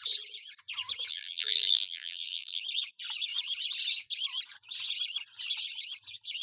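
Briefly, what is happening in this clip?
A flock of budgerigars chattering and chirping almost without a break, a dense high twittering, with a few soft thumps and wing flutters now and then.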